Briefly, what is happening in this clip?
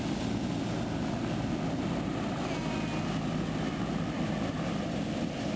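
Ocean surf rushing steadily onto the beach, with a heavy low rumble underneath.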